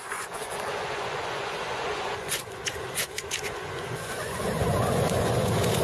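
A few sharp crackles, then for the last two seconds or so a breathy rushing noise as a smoking tinder bundle is blown on and bursts into flame.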